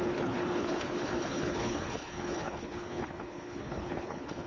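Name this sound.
machine whir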